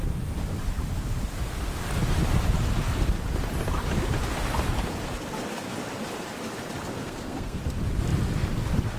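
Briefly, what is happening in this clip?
Wind buffeting the microphone over the rush of sea and water along the hull of a sailboat under sail.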